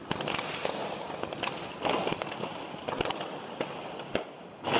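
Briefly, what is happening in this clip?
Fireworks and firecrackers going off all over the city: a steady scatter of sharp bangs and cracks.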